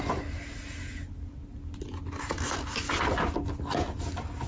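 Pages of a picture book being turned and the book handled: faint paper rustling, busiest in the second half, with one sharp tap about four seconds in.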